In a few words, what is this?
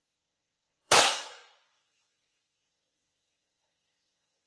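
handgun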